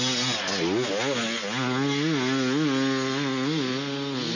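Enduro dirt bike engine revving, its pitch rising and falling with repeated blips of the throttle, about two a second in the middle stretch.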